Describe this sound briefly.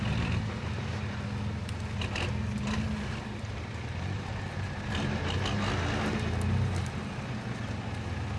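Engine of a lifted, mud-tyred off-road hatchback revving up and down again and again under load as it crawls through soft ground and onto rocks, with scattered knocks and scrapes.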